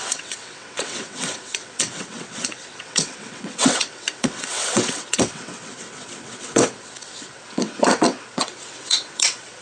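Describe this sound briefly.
A rubber brayer rolled across journal paper, with irregular clicks, taps and knocks from the roller and the handling.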